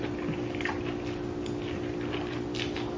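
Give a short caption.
Mealtime eating sounds: scattered light clicks and taps of dishes and cutlery, with chewing, over a steady low hum.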